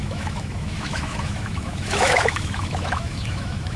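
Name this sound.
lake waves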